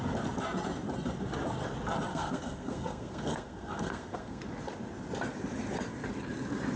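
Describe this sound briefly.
Tatra T3SUCS tram running past, a low rumble of its running gear with a run of sharp, irregular clacks as its wheels pass over the track.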